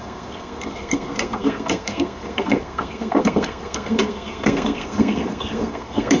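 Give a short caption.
Hand screwdriver turning a switch's mounting screw into a metal electrical box: irregular metallic clicks and short scrapes of the blade in the screw slot and the threads biting.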